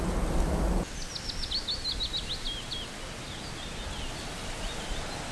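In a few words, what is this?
wind, songbird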